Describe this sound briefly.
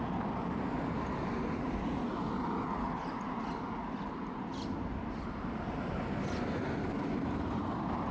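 Road traffic.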